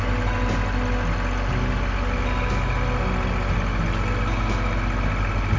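Kubota L2502 tractor's three-cylinder diesel engine running steadily, heard from on the tractor.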